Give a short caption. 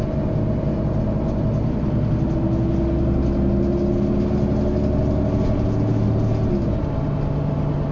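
Mercedes-Benz Citaro O530G articulated bus with a Euro 3 diesel engine and Voith DIWA 3 automatic gearbox, heard from on board while driving.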